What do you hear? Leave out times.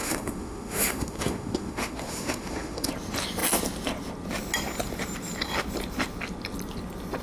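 Chewing and crunching of stir-fried chicken and vegetables, with scattered sharp clicks and taps throughout.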